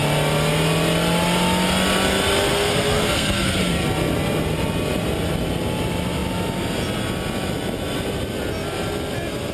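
Mazda Miata's four-cylinder engine pulling hard under full throttle, its pitch climbing steadily. About three seconds in it drops for an upshift, then climbs again more slowly as the car gathers speed.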